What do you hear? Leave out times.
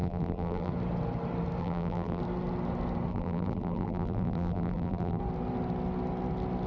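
Supercharged Sea-Doo engine driving a mini jet boat under way.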